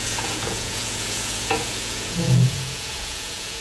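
Soffritto sizzling in a large aluminium pot as a wooden spoon stirs it, with a couple of sharp clicks from the spoon. A short low voice sound about two and a half seconds in.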